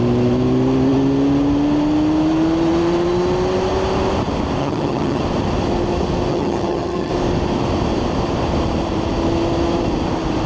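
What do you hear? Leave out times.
Motorcycle engine running under way, its pitch rising and falling with the throttle through the curves, over steady wind and road noise.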